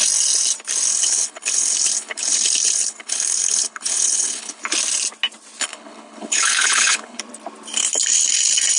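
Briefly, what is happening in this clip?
Cotton swab rubbing rust off a small iron tin can, in stretches of scrubbing broken by short pauses, with light clicks and knocks as the can is handled and turned.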